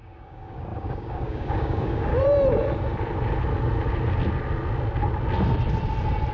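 Riding noise on a Honda Super Dream motorbike in town traffic: wind rushing over the microphone and a steady low engine and road rumble, fading in over the first two seconds.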